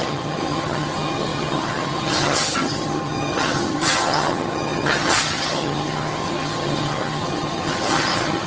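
Eagle eSmart 6 kW fibre laser cutting machine cutting sheet metal: a steady machine hum with a faint steady tone, broken several times by short rushing hisses as the head cuts, with a pause in the middle.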